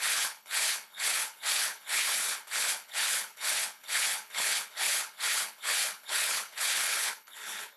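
Cordless drill boring a pilot hole into a wooden batten, the cutting coming in regular surges about twice a second and stopping near the end.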